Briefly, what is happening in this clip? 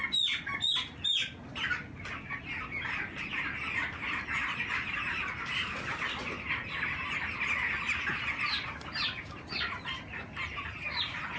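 A flock of young broiler chickens peeping and chirping without a break.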